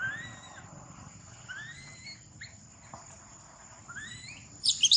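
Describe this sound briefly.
Baby macaque squealing and crying: short, high-pitched calls that arch up and down in pitch, repeated in quick runs with brief pauses. A thin, steady high whine runs underneath through most of it.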